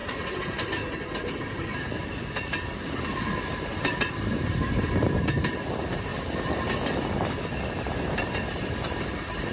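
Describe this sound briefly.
Rail speeder running along narrow-gauge track.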